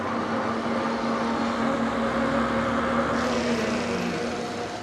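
Electric bike hub motor whining steadily while under way, over tyre and wind noise. About four seconds in the whine falls in pitch and fades as the motor eases off, and a single sharp click comes near the end.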